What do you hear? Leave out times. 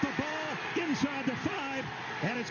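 Speech: a television football commentator's raised voice calling the play, with a few faint clicks in the background.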